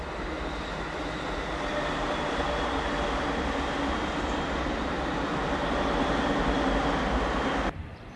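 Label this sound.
freight train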